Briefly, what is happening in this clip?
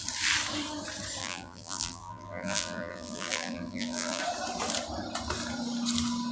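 Rustling and irregular scraping from a phone being carried and handled while its owner walks along a concrete corridor.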